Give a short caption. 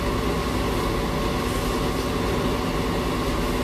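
Heavy construction machinery's diesel engine running at a steady idle, an even drone with no revving or change in pitch.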